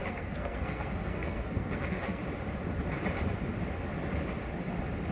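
A train running on the rails, its wheels clicking over rail joints in small groups about once a second over a steady low rumble.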